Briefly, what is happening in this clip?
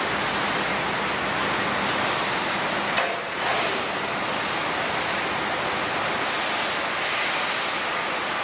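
1995 International 4900 vacuum truck's suction system running, a loud, steady rushing hiss of air pulled through the open suction hose.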